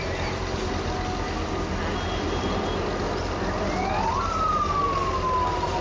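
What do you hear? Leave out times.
Steady low motor rumble.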